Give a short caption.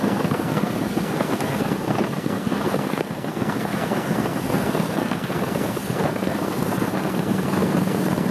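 Motorboat engine running steadily at speed with the boat on plane: a constant drone, with wind buffeting the microphone throughout.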